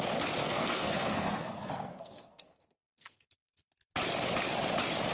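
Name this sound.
shotgun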